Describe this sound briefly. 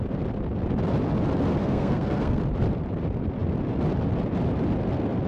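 Wind buffeting the microphone: a steady, loud, low rumbling noise.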